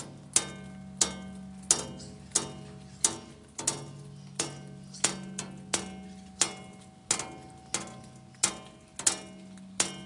Córdoba Botanic Gardens, greenhouse, rain
Raindrops activating a metal structure in a greenhouse at the botanical garden. Birdsongs in the background.